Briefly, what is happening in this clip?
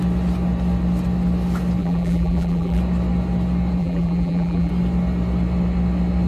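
A steady low hum throughout.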